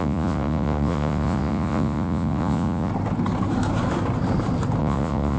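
Steady low hum inside a car cabin, with a few faint clicks as a paper snack box is handled.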